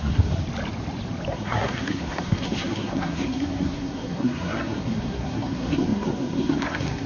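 Knee-deep floodwater sloshing and lapping around wading legs, with scattered small splashes and drips, over a steady low rumble.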